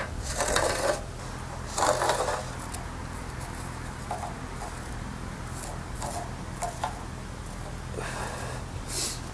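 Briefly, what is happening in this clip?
A wooden board being set down and shifted across a round steel mesh grate, scraping and knocking on the metal.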